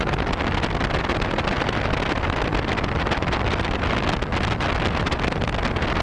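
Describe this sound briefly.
Steady, loud wind rush on the onboard camera's microphone of a Talon FPV model airplane in flight, the airstream over the airframe covering any motor sound.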